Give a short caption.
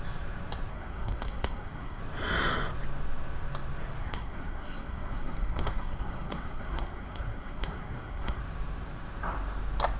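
Scattered, irregular computer mouse clicks while editing points on a curve in software.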